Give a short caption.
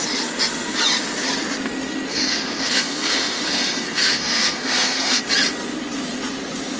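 Small electric servos and retract units of a radio-control F6F Hellcat model whirring in short bursts as the tail-wheel retract and cowling flaps are cycled.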